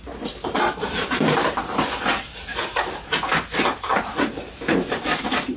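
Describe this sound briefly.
Cardboard camera box being opened and handled: scattered clicks and scrapes of cardboard and packaging.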